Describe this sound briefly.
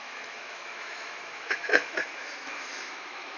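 Steady hiss with a few faint clicks and knocks.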